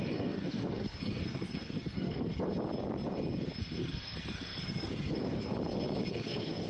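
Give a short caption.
Fokker 100's two rear-mounted Rolls-Royce Tay turbofans running at taxi power.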